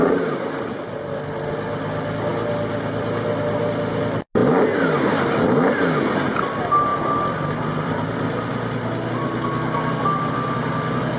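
1976 Lancia Stratos V6 engine running at idle and blipped with short revs that rise and fall back, a couple just after the start and a few more about four and a half seconds in. The sound drops out for an instant just before the second group of revs.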